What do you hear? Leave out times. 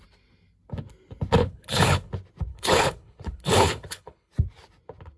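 Rubbing and scraping strokes.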